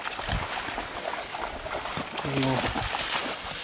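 Tall grass rustling and crackling as someone walks through it, with a short, low murmur from a man's voice a little after halfway.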